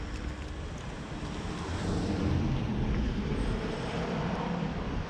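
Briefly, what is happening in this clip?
Road traffic.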